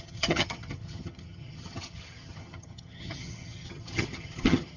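Tools and gear being shifted around while someone rummages through a work van's cargo area: scattered knocks and clunks over a steady low hum.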